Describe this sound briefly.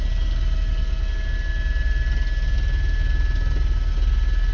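Helicopter turbine engine and rotor heard from inside the cabin: a steady low thrum with a high, even whine.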